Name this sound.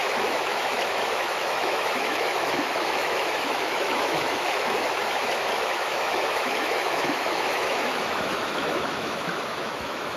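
river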